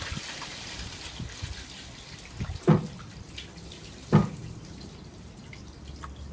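Shallow water in a stainless-steel basin, with small drips and wet ticks as pond slider turtles move in it. Two sharp, louder knocks come around the middle, about a second and a half apart.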